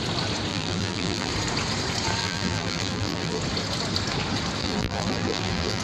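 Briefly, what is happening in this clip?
Steady trickling and splashing of water in a turtle and koi pond.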